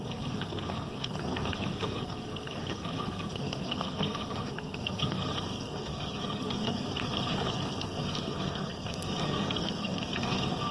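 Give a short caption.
Ashford Traditional spinning wheel running: a faint steady whir from the spinning flyer and bobbin as the yarn winds on, with scattered light ticks.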